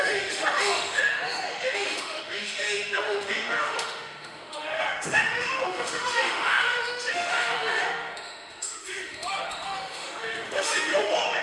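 Basketball dribbled on a hardwood gym floor during play, under shouting and chatter from players and spectators in a large, echoing gym.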